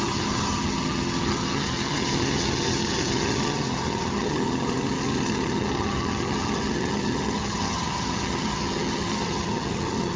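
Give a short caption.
Walk-behind concrete power trowel's small engine running steadily as its rotating blades finish a freshly poured concrete slab.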